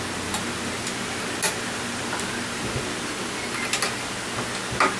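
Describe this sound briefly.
Small plastic wire-harness connectors clicking as they are handled and plugged into the control circuit board of a Brother PR620 embroidery machine: a handful of short, faint clicks.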